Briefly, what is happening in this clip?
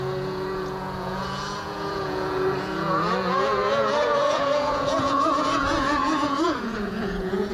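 Mystic C5000-R radio-controlled racing boat running flat out across open water, its motor whining with a wavering pitch.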